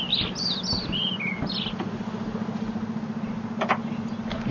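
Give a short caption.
A small bird singing one phrase of short whistled notes that step down in pitch, over a steady low hum.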